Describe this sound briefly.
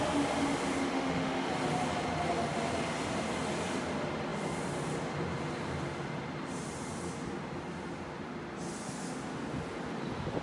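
A Nagoya subway N3000-series electric train pulls into an underground platform and brakes.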